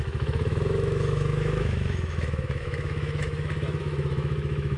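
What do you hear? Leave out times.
Dirt bike engine running, its revs rising and falling again and again, with occasional knocks and rattles.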